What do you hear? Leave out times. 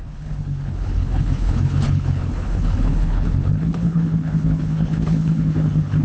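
Off-road 4x4's engine revving hard under load in deep mud and water.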